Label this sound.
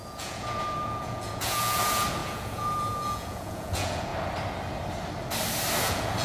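vehicle engine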